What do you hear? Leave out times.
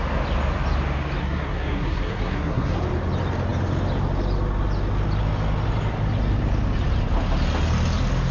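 Street traffic with car engines running: a steady low engine rumble, with passing vehicles swelling louder a few times.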